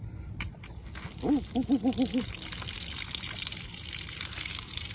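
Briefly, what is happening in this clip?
Water pouring and trickling out of plastic gallon jugs, a steady hiss.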